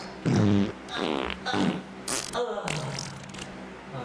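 A string of comic fart noises: about five short bursts in quick succession, varying in pitch, with one short hissing burst near the middle.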